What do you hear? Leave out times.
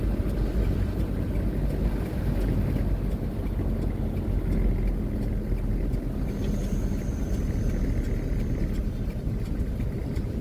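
Truck engine running with road noise while driving, a steady low rumble.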